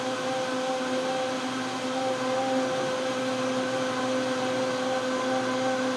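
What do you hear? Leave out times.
Vitamix blender switched on.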